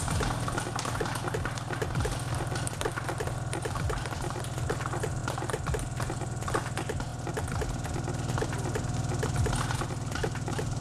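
A 12-inch car subwoofer plays a steady, loud low bass tone. Ping pong balls are launched off its cone and clatter against the cone and the plastic tube walls in dense, irregular clicks.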